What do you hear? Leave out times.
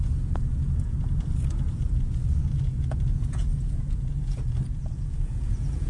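Steady low rumble of a car driving at low speed, heard from inside the cabin, with a few faint clicks.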